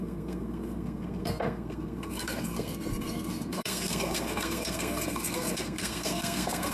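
A utensil stirring white sauce in a metal pot, with frequent light clinks and scrapes against the pot and one sharper knock about a second in.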